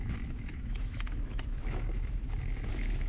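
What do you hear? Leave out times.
Mountain bike riding down a leaf-covered dirt trail: steady heavy wind rumble on the microphone, tyres rolling over dirt and dry leaves, and frequent clatters and knocks as the bike goes over bumps.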